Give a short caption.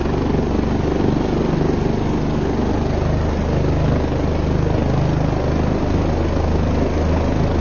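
Light helicopter with a two-blade main rotor running on the ground, its engine and rotor making a loud, steady noise.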